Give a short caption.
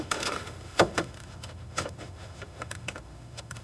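Plastic wiring-harness connectors and wires being handled in an engine bay: scattered small clicks and knocks of plastic against plastic and metal.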